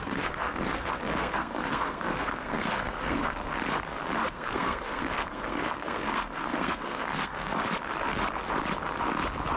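Footsteps crunching on packed, frozen snow, a brisk walking rhythm of about two steps a second.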